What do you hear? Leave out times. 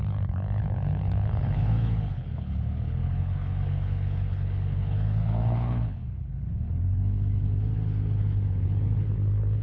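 Polaris RZR turbo side-by-side engine running hard under throttle.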